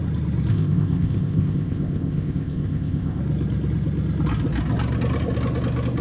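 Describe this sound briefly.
Lexus 1UZ-FE VVT-i 4.0-litre V8 idling steadily.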